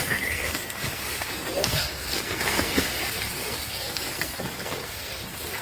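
Tall grass and stinging nettles rustling and swishing as someone forces a way through them, with irregular brushing and crackling strokes.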